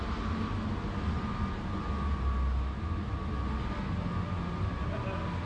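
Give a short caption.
Train running on the elevated railway viaduct overhead.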